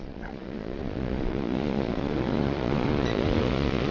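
Surf breaking and washing up a sandy beach: a steady rush of water that builds gradually after the first second.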